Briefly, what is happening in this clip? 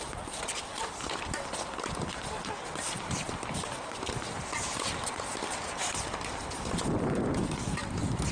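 Tennis balls being struck by rackets and bouncing on a hard court, heard as scattered sharp knocks, with people talking in the background.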